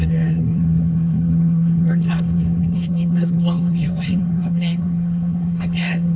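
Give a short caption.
Car engine and road noise heard from inside the cabin while driving.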